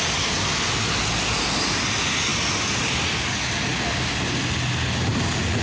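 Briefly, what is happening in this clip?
Heavy rain pouring onto a flooded street, with vehicles driving through the water.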